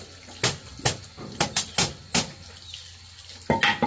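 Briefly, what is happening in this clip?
Sharp knocks of a blade striking the split-bamboo edge of a woven bamboo panel.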